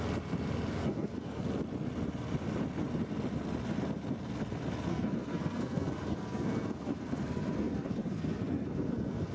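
Small outboard motor on an aluminum jon boat running steadily while the boat is under way.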